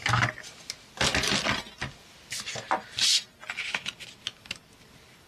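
Sheets of thin card handled and slid on a cutting mat, with clicks and knocks from a sliding paper trimmer, in short separate bursts that die away in the last second or so.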